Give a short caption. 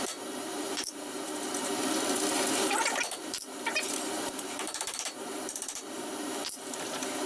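A spanner loosening the 22 mm bolts that hold the hub carrier to the suspension strut: metal-on-metal rasping and clicking, in stretches that swell in loudness.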